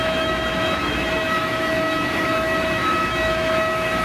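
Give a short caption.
Steady high-pitched whine of a parked Airbus A330-200's auxiliary power unit, over a low rumble of apron noise.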